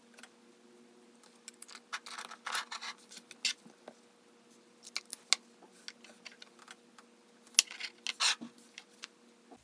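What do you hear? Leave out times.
Light clicks and taps of a fountain pen being handled and screwed back together after filling.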